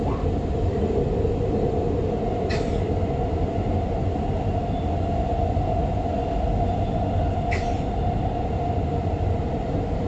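Shinbundang Line subway train running between stations, heard from inside the car: a steady rumble with a sustained hum over it. Two brief high ticks come about five seconds apart.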